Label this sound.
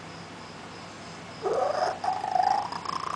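cat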